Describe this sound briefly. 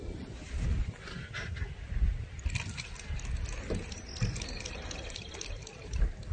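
Wind rumbling unevenly on the microphone outdoors, with a few faint clicks and rustles.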